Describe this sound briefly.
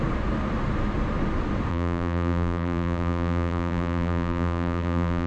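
Cabin noise of a Boeing 777-300ER taxiing with its GE90-115B engines at idle. A steady engine whine and hum sit over a low, even rumble.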